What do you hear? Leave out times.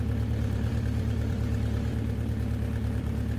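Kawasaki Z900RS inline-four engine, just fired up, idling steadily through an aftermarket Delkevic exhaust with twin chrome silencers.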